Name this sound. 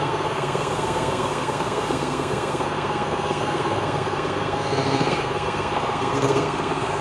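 wood lathe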